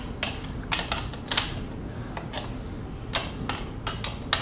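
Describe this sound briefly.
Steel open-end wrench clicking against the pedal and crank as it is repeatedly fitted and turned, tightening a left bicycle pedal anticlockwise into the crank arm.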